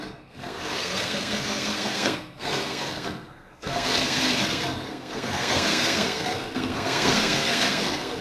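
Small electric winch motors whirring in short runs, stopping and starting several times as they follow the moving kite pole.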